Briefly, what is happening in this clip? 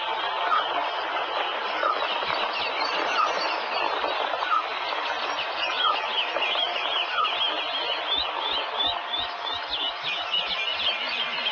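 Dense chorus of many birds chirping and trilling over one another, a steady wash of short repeated calls.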